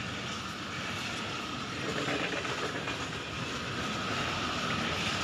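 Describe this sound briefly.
Passenger train coaches passing close by at speed: a steady rushing rumble, with the wheels clicking over the rail joints.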